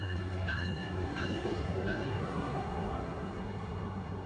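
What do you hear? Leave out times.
NJ Transit commuter train pulling into the station and rolling along the platform as it slows.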